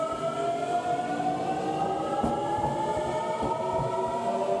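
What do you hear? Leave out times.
JR Shikoku 8000 series electric train pulling away.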